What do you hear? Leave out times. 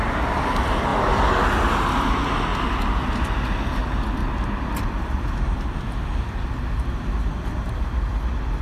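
Outdoor traffic noise.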